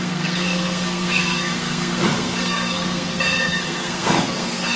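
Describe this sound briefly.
Santa Fe 3751, a 4-8-4 steam locomotive, moving off slowly with steam hissing.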